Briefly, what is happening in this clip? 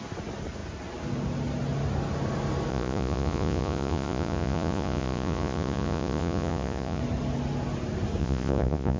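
Motorboat engine running steadily underway, a constant drone with wind noise buffeting the microphone.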